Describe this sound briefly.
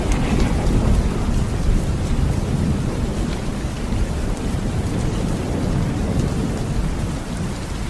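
Heavy rain pouring onto a flooded street, a steady hiss over a low rumble.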